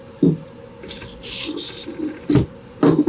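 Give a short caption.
Handling noise of paracord and a wire lead being worked through drilled hardwood nunchaku sections: scattered light knocks and clicks of wood and wire on the workbench.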